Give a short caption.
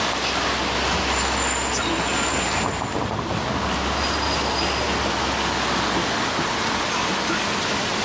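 Road traffic on rain-wet streets.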